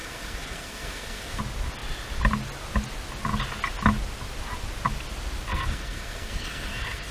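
Outdoor wind rumbling on the microphone, with a run of soft knocks and clicks from about one and a half to six seconds in.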